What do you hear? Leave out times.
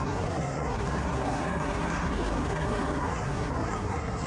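Steady street traffic: vehicle engines running and passing on the road, a continuous low rumble with engine tones that drift up and down in pitch.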